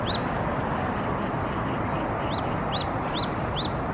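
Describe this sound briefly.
Japanese tit singing: about eight bouts of a quick two-note phrase, a thin high note alternating with a lower one, repeated several times a bout with short pauses between bouts. A steady low rumble runs underneath.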